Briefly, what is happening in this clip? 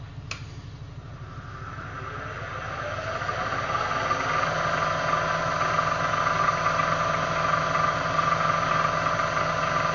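Light clicks and taps of tool handling.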